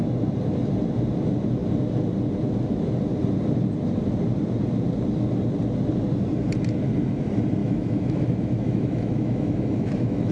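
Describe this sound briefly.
Steady cabin noise of a jet airliner in its climb after takeoff: engine and airflow noise, even and unchanging, heard from inside the cabin.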